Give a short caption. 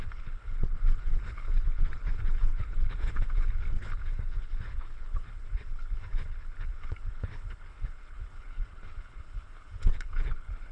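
Mountain bike riding over a dirt trail: a steady low rumble with wind on the microphone, and frequent sharp clicks and rattles from the bike jolting over bumps.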